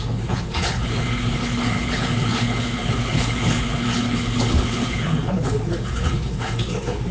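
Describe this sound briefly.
Cafe counter work: clinks and knocks of cups, dishes and utensils being handled.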